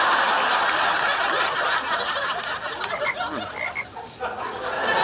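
Frog croaking.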